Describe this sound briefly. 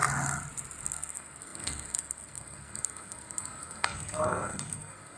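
Boiled eggs frying in hot mustard oil in a kadai, a faint steady sizzle, with a few short louder sounds as a steel spoon lifts the eggs out of the pan.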